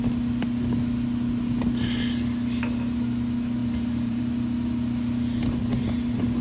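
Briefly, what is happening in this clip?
Steady low hum of shop equipment.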